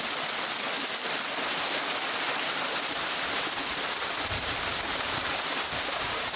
Lugar Diseminados, Alicante, Espagne - Bolulla - Espagne - Font dels Xoros
Bolulla - Espagne
Font dels Xoros
Cascade de Xoros
ZOOM F3 + AKG C 451B
12 July 2022, 17:00